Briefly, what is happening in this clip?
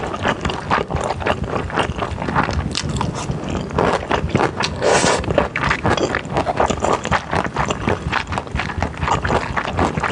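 Close-miked eating: slurping thick, slippery glass noodles and chewing spicy stir-fried beef and noodles, with a dense run of small wet mouth clicks and smacks.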